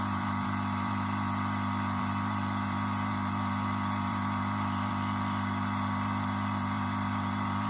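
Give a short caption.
Steady hum of a hot-air soldering station with its blower running, even and unchanging throughout.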